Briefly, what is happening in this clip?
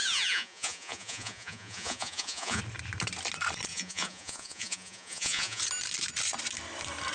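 Router in a router table starting up, running with a steady high-pitched whine.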